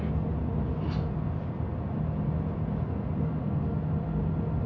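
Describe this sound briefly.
Steady low drone of a ship's engine-room machinery heard on the bridge.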